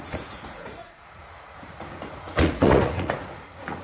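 Two quick thumps of an inflatable beach ball, close together about two and a half seconds in, against a quiet room.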